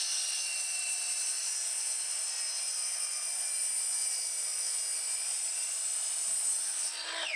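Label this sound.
miter saw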